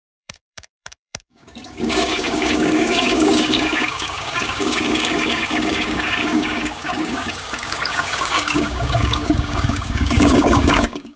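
A few quick clicks, then water rushing for about nine seconds, heavier near the end before it cuts off suddenly.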